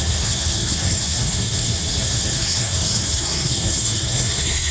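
Steady high-pitched insect drone over a low rumble, with a few faint short rising squeaks about two and a half seconds in.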